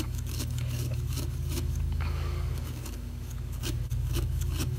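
Felting needle stabbing repeatedly into a wool bead held on a rice-filled burlap felting pad: a quick, irregular series of small pokes and clicks, several a second.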